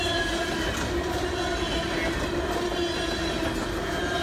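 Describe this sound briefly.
Empty coal hopper cars of a freight train rolling past close by: a steady rumble of steel wheels on rail with squealing, wavering wheel tones.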